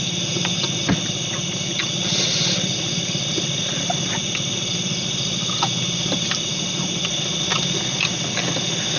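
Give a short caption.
Steady high-pitched insect chirring.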